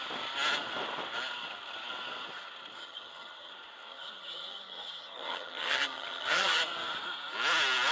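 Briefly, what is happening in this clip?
On-board sound of an enduro dirt bike's engine under hard riding, its pitch rising and falling over and over as the throttle opens and closes and gears change.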